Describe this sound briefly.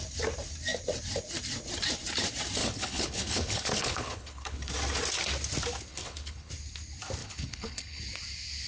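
Footsteps crunching through dry forest leaf litter.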